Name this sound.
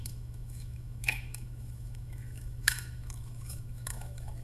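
slime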